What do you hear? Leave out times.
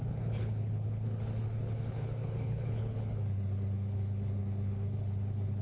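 Cummins B Gas Plus natural-gas engine of a 2007 Eldorado National EZ Rider II transit bus, heard from inside the cabin while the bus drives.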